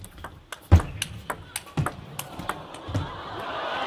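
Table tennis rally: the celluloid ball clicking off the rackets and table in quick, irregular succession, the sharpest hit about a second in. Near the end the crowd noise swells as the point finishes.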